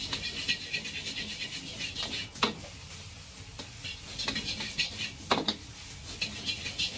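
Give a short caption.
Egg fried rice sizzling in a wok as it is stir-fried, with a steel ladle scraping and clanking against the wok at irregular intervals.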